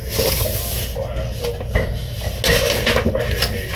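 Pages of a picture book being handled and turned: a soft rustle near the start, then a cluster of crisp rustles and taps a little past the halfway point.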